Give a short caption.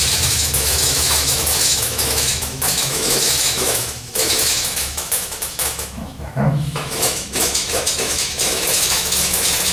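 Beads of a quincunx (Galton board) dropping through the rows of pins and piling into the collection columns: a dense, continuous clatter of small clicks.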